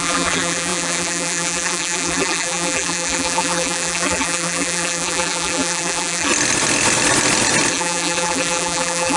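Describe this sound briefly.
Benchtop belt sander running while a wooden boat rib is pressed against the moving belt, grinding an angle onto the rib.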